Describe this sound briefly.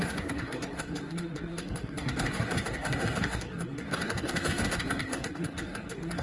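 Quilting machine running steadily and stitching, a level motor hum under fast, even needle strokes, set in cruise mode at a slow speed.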